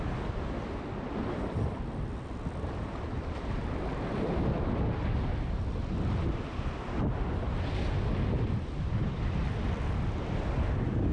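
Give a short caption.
Sea waves washing against rocks, with wind buffeting the microphone in a steady low rumble.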